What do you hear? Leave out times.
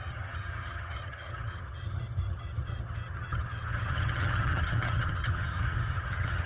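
Airflow buffeting the microphone of a pilot-mounted action camera in paraglider flight.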